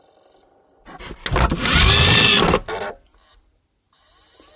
20180422 Optical disc drive
CD, close, DVD, DVD-drive, onesoundperday2018, open, optical-media